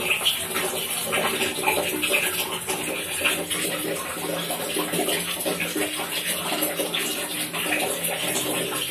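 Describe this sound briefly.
Water falling into a container that already holds water: a steady trickle with many small drip splashes landing on the water surface.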